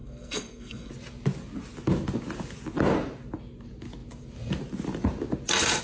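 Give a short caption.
Cardboard product box handled and turned over on a hard countertop: a series of knocks and taps.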